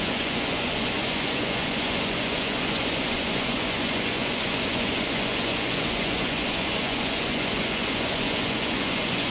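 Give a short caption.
Fountain water falling and splashing in a steady, unbroken rush.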